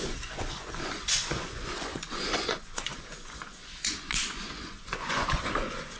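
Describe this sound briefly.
Metal caving gear clinking and tapping in irregular sharp clicks, with rope and boots scuffing on rock, as a caver works along a knotted traverse line. Soft breathing comes between the clicks.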